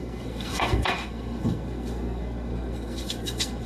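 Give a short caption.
Kitchen knife cutting peeled apples on a plastic cutting board: a few sharp knocks of the blade going through the fruit onto the board.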